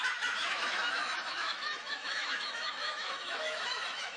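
Canned laughter: a crowd laughing, starting abruptly.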